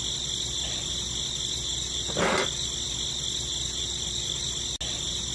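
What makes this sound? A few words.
insects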